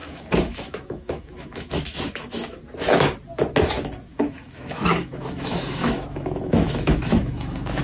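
A blade slitting packing tape on a cardboard box: scattered scrapes, short rasps and light clicks as the tape is cut and the box handled, with one sharp tap about seven seconds in.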